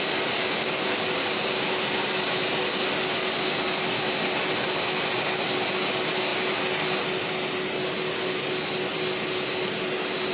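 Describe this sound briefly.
Steady rushing noise inside a jet airliner's cabin, with the engines running before departure. A steady low hum and a faint high whine sit over it.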